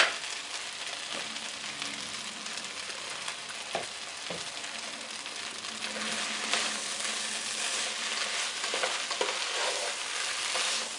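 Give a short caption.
Fried rice with beef and spinach sizzling in a nonstick pot while a plastic spatula stirs and turns it. A steady frying hiss runs under scattered scrapes and taps of the spatula against the pot.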